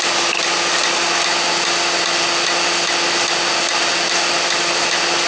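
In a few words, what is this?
ticking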